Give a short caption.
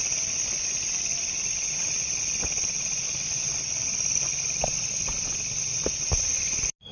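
Dense, steady, shrill chorus of night insects.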